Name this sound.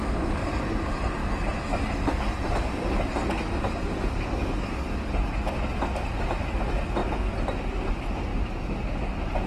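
steam train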